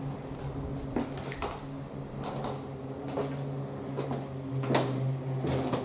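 Irregular footsteps and sharp knocks on the metal floor of an aircraft cabin, some in quick pairs, over a steady low hum.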